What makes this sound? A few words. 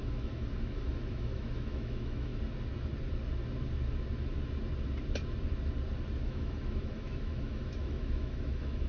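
train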